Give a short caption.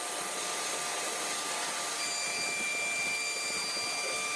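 3-axis CNC router with an air-cooled spindle at work carving a wood board: the spindle runs steadily while the gantry's drive motors whine in several tones that start, stop and shift pitch as it moves.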